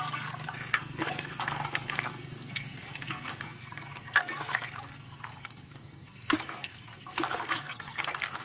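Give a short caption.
Water splashing and sloshing as live snails are handled in a clay pot of water.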